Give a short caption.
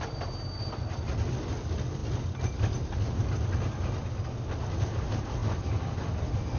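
Small toy train running on its track, heard from an open-sided coach: a steady low rumble of the coaches rolling, with scattered clicks from the wheels over the rail joints.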